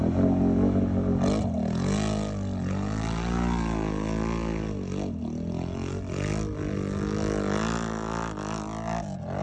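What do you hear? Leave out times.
Off-road vehicle's engine revving hard in repeated surges.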